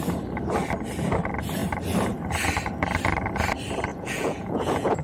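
Wind and road noise on a handlebar-mounted camera during a bike ride, pulsing evenly about twice a second.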